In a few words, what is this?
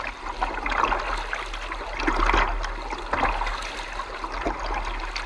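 water splashing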